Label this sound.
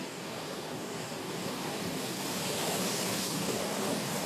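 ocean waves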